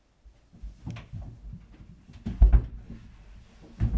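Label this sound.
knocking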